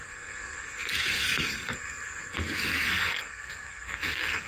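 Remis pleated RV blind sliding along the channels of its plastic frame: three sliding strokes with two sharp clicks between them, as the re-strung blind is pulled back and forth and tracks properly.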